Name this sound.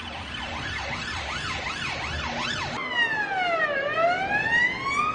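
siren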